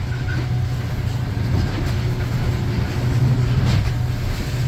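Fishing boat's engine running steadily under way, a continuous low drone mixed with the rush of water along the hull, with a couple of short knocks about two and four seconds in.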